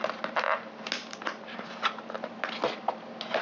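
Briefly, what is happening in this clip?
Hands handling cardboard packaging: irregular scrapes, taps and rustles of the box's inner cardboard pieces being moved and pulled out.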